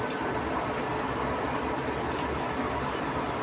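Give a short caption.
Steady sizzling of vegetable fritters frying in oil in a stainless wok, with a few sharp crackles.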